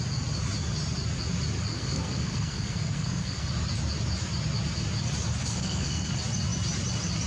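Insects trilling: a faint, steady, evenly pulsed high chirping, over a low steady rumble. A short, brighter high sound cuts in about seven seconds in.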